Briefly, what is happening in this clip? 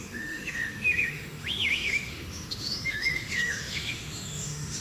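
Small birds chirping and trilling, many short overlapping calls and whistles throughout, over a faint steady low hum.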